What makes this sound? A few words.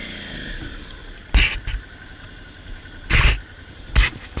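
motorcycle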